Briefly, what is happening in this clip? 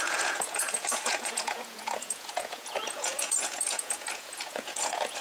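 A dog eating dry kibble from a stainless steel bowl: bursts of crunching and sharp clicks and clinks against the metal, with quiet gaps between.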